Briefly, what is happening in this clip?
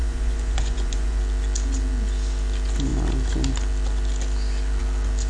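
Computer keyboard being typed on, scattered key clicks at an irregular pace, over a steady low electrical hum.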